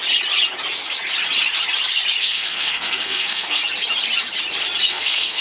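A colony of budgerigars chirping and chattering all at once, a continuous dense high twittering.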